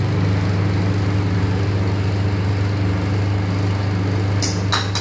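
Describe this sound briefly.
Steady electric hum of a motor or appliance.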